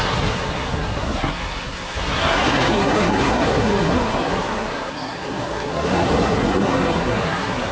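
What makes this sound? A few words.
ocean waves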